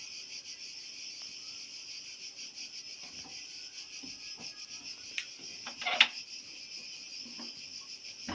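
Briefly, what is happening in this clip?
Steady chorus of summer insects, a high, even buzzing. A few knocks and clatters sound over it.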